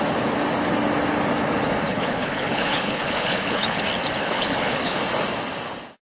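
Steady rushing shoreline ambience of wind and water, with small birds chirping now and then, cutting off suddenly near the end.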